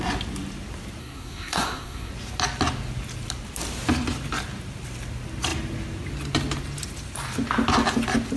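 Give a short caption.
Clear slime being pressed and squished by hand on a tabletop, giving short irregular clicks.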